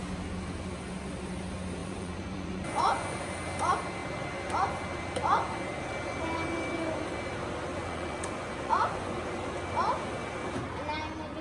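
Steady electrical hum and fan noise from fiber laser equipment and its cooling unit; the deeper part of the hum drops out about two and a half seconds in. Six short chirps sound between about two and a half and nine and a half seconds in.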